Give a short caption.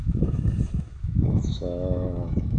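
Footsteps on soil and wind buffeting the microphone as the camera is carried along a row of young corn: a steady jumble of uneven low thumps and rumble.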